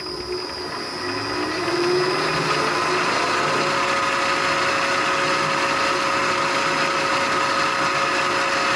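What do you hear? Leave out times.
Vertical milling machine spindle starting up with an end mill in the chuck.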